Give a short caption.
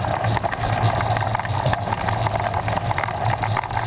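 Mountain bike riding fast over a rough dirt track: a steady rush of wind and tyre noise with constant small rattles and knocks from the bike and the ground.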